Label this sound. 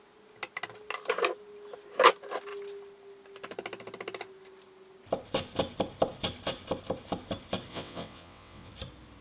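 hand saw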